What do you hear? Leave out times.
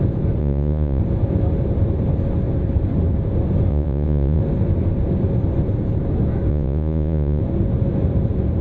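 Steady cabin noise inside an Embraer E195 on the ground at taxi: its GE CF34 turbofans idling as a low hum with a faint steady whine.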